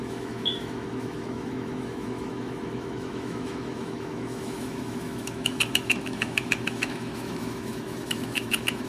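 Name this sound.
clicks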